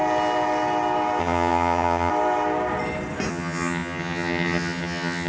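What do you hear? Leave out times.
Norfolk Southern AC44C6M diesel locomotive's air horn blowing the grade-crossing signal: two long blasts, a short one and a final long one, several tones at once. Under it runs the steady rumble of the locomotive and the double-stack intermodal train rolling by.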